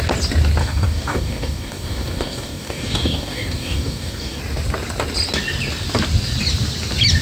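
Light, irregular pattering and ticking over a low steady rumble, with a few short high bird chirps, the last one near the end as a bulbul nestling begs with its beak open.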